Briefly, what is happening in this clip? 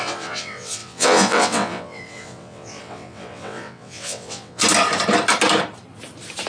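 Steel pipe clamps being released and lifted off a glued wooden table base, the metal pipes and clamp jaws clanking in three louder bursts of knocks.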